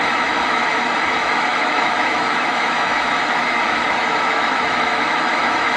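Portable PLL radio used as a spirit box, giving a steady hiss of radio static.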